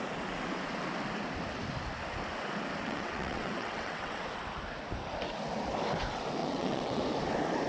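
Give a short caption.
Shallow creek water rushing steadily over a rocky riffle.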